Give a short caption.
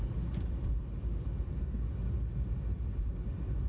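Steady low rumble of a car's engine and tyres on a snow-covered road, heard from inside the cabin.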